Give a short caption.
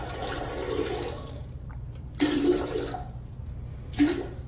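Toilet flushing.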